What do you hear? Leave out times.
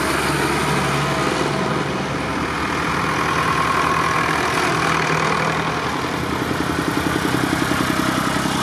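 Tractors, vintage and modern, driving past one after another, their engines running steadily and swelling louder as each one comes close.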